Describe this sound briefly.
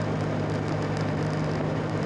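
Motorcycle engine running steadily while riding, with wind rushing past.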